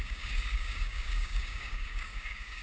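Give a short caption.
Dog sled gliding over a packed snow trail: a steady hiss of the runners on snow over a low rumble.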